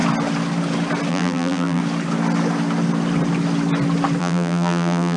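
Corsair F-27 trimaran under sail: water rushing along the hulls with some wind noise, over a steady low hum of several held tones.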